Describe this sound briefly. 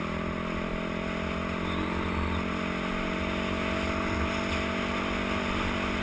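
Dirt bike engine running at steady revs under a constant rush of wind and ground noise.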